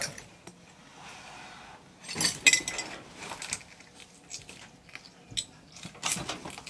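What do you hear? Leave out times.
Irregular knocks, clatters and scrapes of loose wood boards and brick rubble shifting under someone crawling through a collapsed structure.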